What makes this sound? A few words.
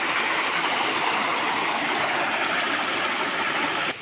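stream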